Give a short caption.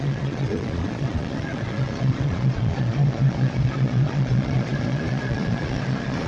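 MDW 525 combine harvester running steadily, its diesel engine and drives giving a constant low hum.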